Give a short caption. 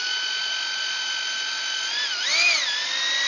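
Corded electric drill running with a steady whine as it bores into the steel filling port of an LPG tank, its pitch stepping up a few times.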